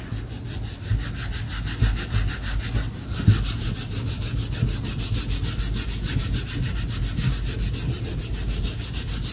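Cotton pad with Bar Keepers Friend scrubbing the copper-plated face of a golf iron in fast, even back-and-forth strokes, several a second, rubbing off burnt, heavy copper deposits left by over-plating. The scrubbing is quiet.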